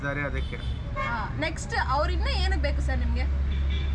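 Speech over a steady low rumble of road traffic that sets in about half a second in.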